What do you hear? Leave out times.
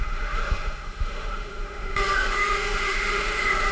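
Small multirotor drone's propellers and electric motors buzzing as it hovers close by.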